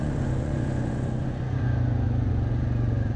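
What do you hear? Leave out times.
Off-road vehicle's engine heard from on board while driving, running steadily.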